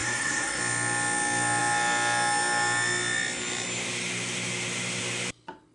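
Table saw running and cutting through a small wooden box piece, a steady whine with a higher tone while the blade is in the wood. It cuts off suddenly near the end, leaving only faint sounds.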